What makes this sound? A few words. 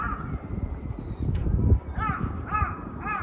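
crow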